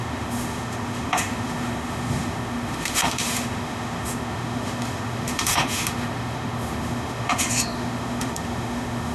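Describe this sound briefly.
Santoku knife chopping a fresh red chili pepper on a plastic cutting board.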